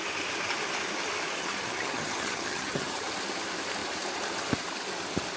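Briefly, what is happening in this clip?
Shallow forest stream rushing steadily over rocks and through a narrow chute between boulders.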